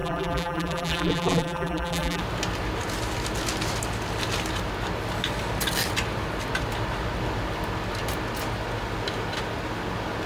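PC power cables being handled and pushed into place in a steel computer case, with scattered light clicks and rustles and a couple of dull knocks a little over a second in, over a steady low hum.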